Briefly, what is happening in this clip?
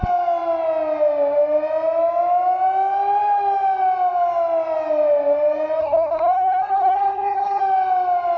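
Civil-defence siren under its annual test, sounding the Swiss general alarm.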